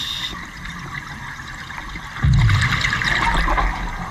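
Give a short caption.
Scuba diver breathing through an open-circuit regulator underwater.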